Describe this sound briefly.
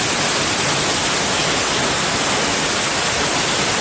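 Grumman E-2 Hawkeye's turboprop engines running on a carrier deck: a steady rushing noise.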